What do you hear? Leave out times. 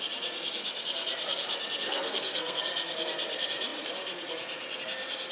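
O-scale model train running along the layout track: a fast, even ticking of its wheels over the rails with a steady hiss, over faint background chatter.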